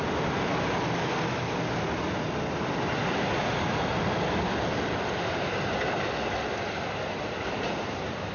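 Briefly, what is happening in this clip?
JR Hokkaido North Rainbow Express, a KiHa 183 series diesel railcar set, pulling slowly out of the station and past on the platform track, its diesel engines running steadily under a rolling rumble of wheels on rail.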